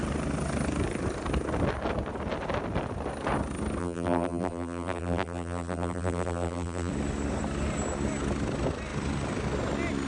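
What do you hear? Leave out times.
A helicopter running close by: a loud, steady rotor and engine thrum with a thin high whine.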